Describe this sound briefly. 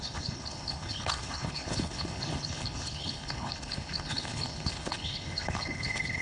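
Forest ambience.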